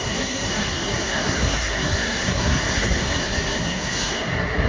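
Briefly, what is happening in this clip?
Steady running hum and hiss of parked refrigerated trucks.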